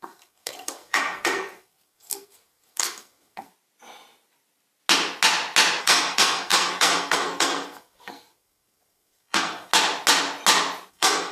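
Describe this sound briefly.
Wooden mallet tapping a carving gouge as it chops out the bowl of a birch spoon.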